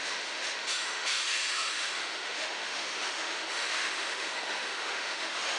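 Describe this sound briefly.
Loaded coal gondolas of a freight train rolling past, their wheels clicking over rail joints in a steady run of wheel and rail noise. Several bursts of high-pitched wheel squeal cut in.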